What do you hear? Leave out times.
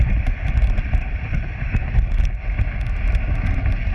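Dog sled running fast over a packed snow trail: the runners hiss steadily over the snow while the sled frame rattles and knocks with constant small clicks, over a low wind rumble on the microphone.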